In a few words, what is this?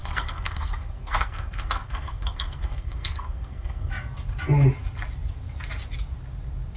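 wrapper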